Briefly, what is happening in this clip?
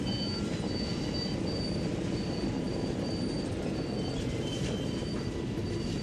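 Freight cars rolling past close by, a steady loud rumble and clatter of steel wheels on rail.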